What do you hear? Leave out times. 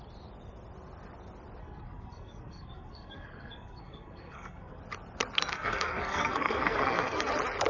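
A fishing reel being handled and wound in.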